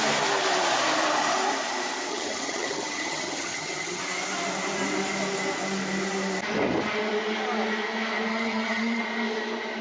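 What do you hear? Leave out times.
A pack of two-stroke racing kart engines on track, several engines overlapping, their pitch rising and falling as the karts accelerate and pass.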